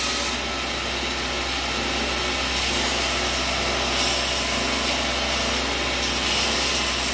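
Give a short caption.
Belt grinders running while steel billhook blades are ground against the abrasive belt: a steady grinding rasp over a constant motor hum.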